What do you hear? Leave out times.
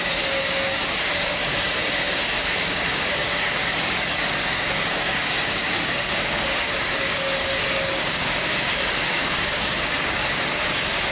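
Band sawmill running steadily while teak logs are sawn, a continuous mechanical noise with a steady high whine.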